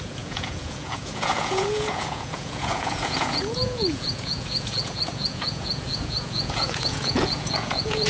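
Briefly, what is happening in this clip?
Outdoor rural ambience.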